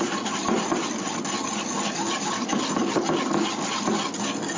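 Wire whisk beating a thick, creamy sauce in a glazed ceramic bowl, with fast, steady strokes scraping and splashing against the bowl.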